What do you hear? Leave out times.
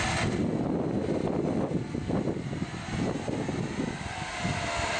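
TY923 camera quadcopter in flight, its motors and propellers whining, the pitch wavering up and down as the throttle is worked. Gusty wind buffets the microphone underneath.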